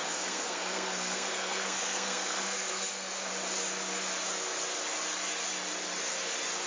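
Farm stock diesel tractor's engine at full throttle under heavy load as it pulls the sled, a loud, steady drone. The sound drops off sharply near the end.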